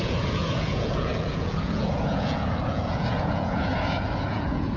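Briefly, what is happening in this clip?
Ship-launched missile's rocket motor running, a loud continuous rushing roar with slow sweeping, hollow shifts in its tone.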